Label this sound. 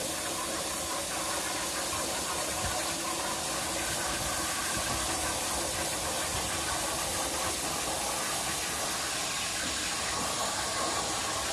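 plasma cutter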